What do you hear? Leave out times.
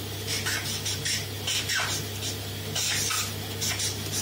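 Chisel-tip marker nib rubbing across paper in a series of short, quick strokes as letters are written, faint, over a steady low hum.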